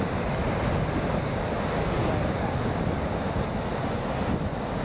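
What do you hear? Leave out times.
Steady rushing of a wide waterfall and its rapids, white water pouring over rock ledges, with wind buffeting the microphone underneath.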